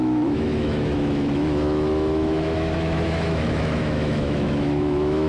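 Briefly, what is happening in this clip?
Ducati Panigale V4 engine through an Akrapovič GP exhaust, loud, revving up and dropping back several times as the bike accelerates and shifts gears.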